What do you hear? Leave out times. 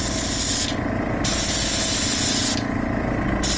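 Gravity-fed PointZero airbrush spraying acrylic paint.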